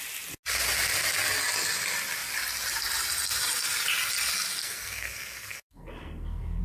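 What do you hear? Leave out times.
Potatoes with onions and mushrooms sizzling as they fry in a pan.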